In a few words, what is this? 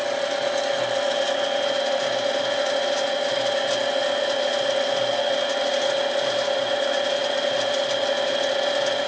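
metal lathe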